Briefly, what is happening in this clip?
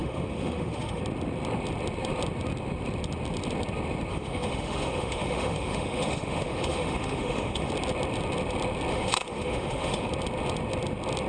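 Wind rushing over a bike-mounted GoPro's microphone at racing speed, with tyre and road noise from the road bicycle, loud and steady.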